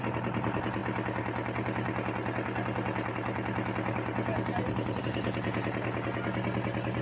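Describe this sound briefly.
Engine of a wooden river ferry boat running steadily while under way, with a fast, even putter.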